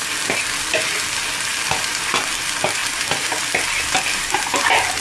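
Chayote and tomato sautéing in a frying pan: a steady sizzle with irregular sharp pops and crackles scattered through it.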